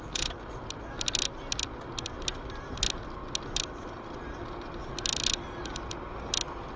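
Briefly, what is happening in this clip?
Car dashcam audio: steady road and engine noise with scattered clicks and rattles.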